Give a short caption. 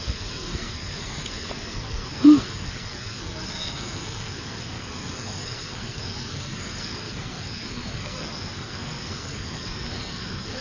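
Insects chirring steadily at a high pitch, with a fast pulsing texture.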